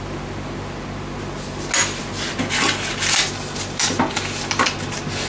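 A pen and a small slip of paper being handled on a tabletop: after a quiet start, a sharp click about one and a half seconds in, then a series of smaller clicks and crinkles as the paper is folded.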